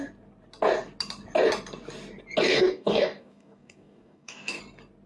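A toddler coughing in a run of short coughs, about six or seven over a few seconds, choking a little on a mouthful of food.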